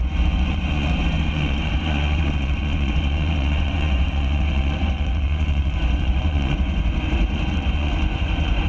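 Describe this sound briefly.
Cessna 150's four-cylinder Continental O-200 engine and propeller running as the plane rolls out on the runway after landing, heard from beside the main landing gear over a deep steady rumble.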